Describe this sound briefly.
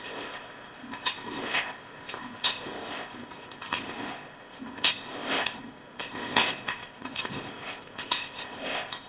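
Hands mixing potting soil with sand and crushed charcoal in a wide pot: a run of irregular gritty rustling and scraping strokes.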